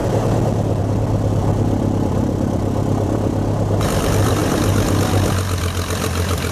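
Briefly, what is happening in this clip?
De Havilland Dragon Rapide's six-cylinder inline piston engines running at low power with propellers turning, heard from inside the cabin while the biplane taxis on grass.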